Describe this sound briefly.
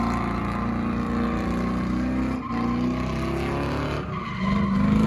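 A car spinning donuts: its engine revs high and drops in repeated surges while the tires squeal and screech on the asphalt, loudest in several waves through the stretch.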